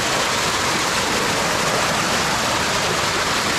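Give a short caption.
A small mountain-stream cascade pouring over granite close by, a steady rushing of water.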